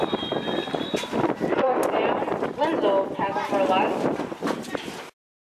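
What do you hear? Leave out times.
Spectators and players shouting and cheering over one another during a youth football play.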